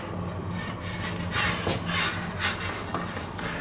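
A pizza peel pushed in a few short, soft scrapes across a floured wooden board and under the pizza dough.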